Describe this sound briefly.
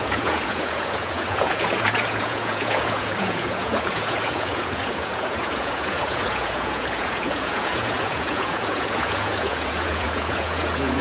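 River water flowing and rushing over rocks: a steady, even wash of sound.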